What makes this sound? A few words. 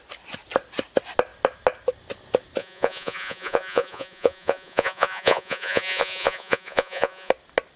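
chopping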